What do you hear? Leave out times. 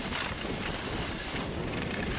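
Wind buffeting the microphone of a moving skier, with the hiss of skis gliding over groomed corduroy snow.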